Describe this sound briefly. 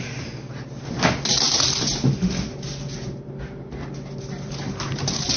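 Dog play during a tug-of-war over a hand-held toy: a few barks mixed with bursts of scuffling and rustling on a fabric chair, coming in four or five spells with short lulls between.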